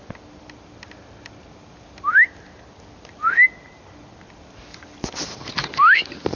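A person whistling four short, sharply rising notes, in two pairs a few seconds apart. In the second half, footsteps crunch through dry cypress needles.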